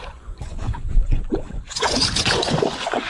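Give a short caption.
Water sloshing and splashing in uneven surges.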